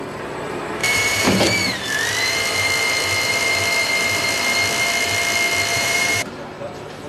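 Jacob Müller SWT-800 seat-belt winding machine running: a steady high motor whine over a hiss, which starts about a second in, dips briefly in pitch before settling, and then stops abruptly near the end.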